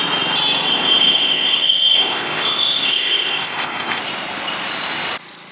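Street traffic of motor scooters, motorcycles and auto-rickshaws running past close by, a dense mix of small engines and tyres on the road. About five seconds in it cuts off suddenly to a much quieter background.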